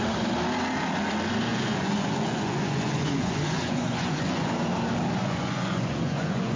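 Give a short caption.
Engines of a pack of speedway stock cars running together as they circle the dirt track, many engines at once, their pitch rising and falling.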